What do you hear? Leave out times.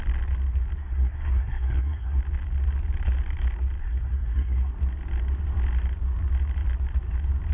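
A bicycle riding fast on a gravel path, heard through a handlebar-mounted camera: a steady deep rumble of wind and vibration on the microphone over the hiss of the tyre on gravel. Small clicks are scattered throughout.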